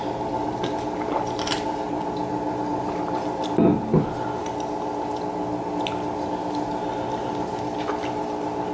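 Drinking from an insulated metal water bottle: quiet swallowing and sloshing of liquid, with two short thuds about three and a half seconds in, over a steady low hum in the room.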